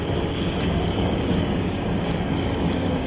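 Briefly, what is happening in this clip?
Piper PA-28-180's four-cylinder Lycoming engine idling with a few faint clicks.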